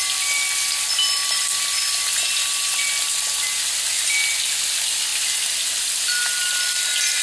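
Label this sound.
wind chime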